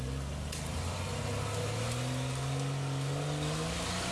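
Jeep Wrangler engine revving under load as it climbs a steep, rocky dirt hill, its pitch rising over a couple of seconds and then holding. A single sharp click sounds under a second in.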